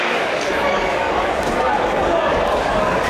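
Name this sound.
starting pistol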